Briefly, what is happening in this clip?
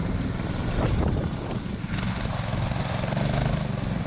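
Small go-kart engine running steadily as the kart is driven.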